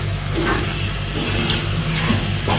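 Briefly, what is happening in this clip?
Wooden spatula stirring and scraping a thick mix of flattened rice and condensed milk in a nonstick pan over a faint sizzle.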